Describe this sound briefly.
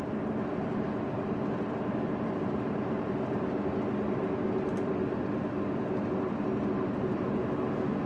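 Cummins ISM inline-six diesel of an MCI D4500CL coach running at highway speed, heard from inside the cabin over steady tyre and road noise.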